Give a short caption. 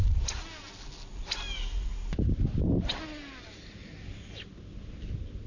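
Low rumble and scattered knocks from a chest-mounted camera being handled and carried, under a steady high insect drone. Later comes a quieter stretch of fine, rapid ticking from a fishing reel being wound in.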